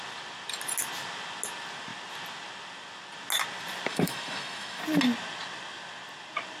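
Scattered sharp clicks and light clinks of small hard objects over a steady background hiss. There is a cluster about half a second in, and the loudest ones come around three and four seconds in.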